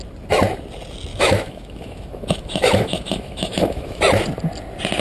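Airsoft rifle fire: single sharp shots about a second apart, then a quicker string of shots, and a fast full-auto burst near the end.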